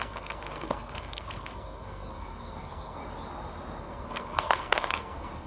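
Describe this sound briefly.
Handling noises as a wooden canvas-frame strip is pressed down onto a crinkly plastic-coated sheet: scattered clicks and light crinkles.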